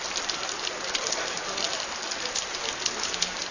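Downpour on a city street: a steady hiss of heavy rain, dense with sharp ticks of drops splashing.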